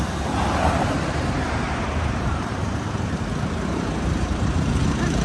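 Steady city road traffic noise, with cars passing close by and a low rumble.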